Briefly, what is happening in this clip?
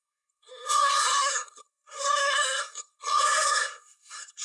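Newborn baby crying.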